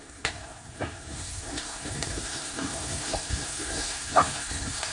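Raw banana pieces frying in a non-stick pan, stirred with a wooden spatula: a sizzling hiss that builds from about a second in, with a few sharp taps of the spatula.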